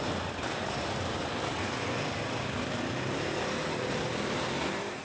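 Motor vehicle engines running amid steady street noise, with a faint rising engine note in the last couple of seconds. The sound cuts off suddenly just before the end.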